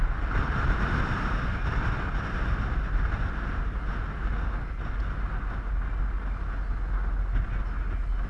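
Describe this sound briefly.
Wind blowing across the microphone over the steady road and engine noise of a vehicle on the move.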